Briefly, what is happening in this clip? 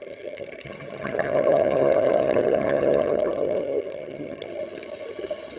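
Scuba regulator breathing underwater.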